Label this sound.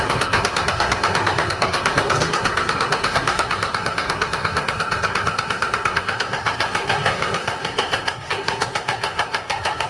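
hydraulic breaker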